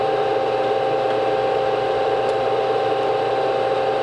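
Toolmex TUR 630A engine lathe running steadily, its headstock and feed gearing giving a constant whine of several steady tones over a mechanical hum, with the carriage power feed engaged in reverse.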